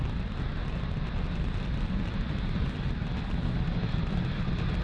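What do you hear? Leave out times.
Falcon 9 first stage's nine Merlin engines burning at full thrust during ascent: a steady rumble of rocket exhaust with no pitch, even in level throughout.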